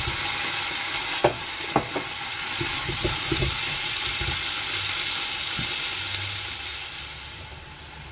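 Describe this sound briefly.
Lamb rib chops sizzling in a hot iron frying pan: a steady, dense hiss of fat spitting.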